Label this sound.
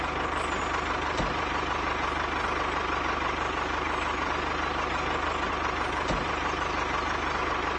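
tractor engine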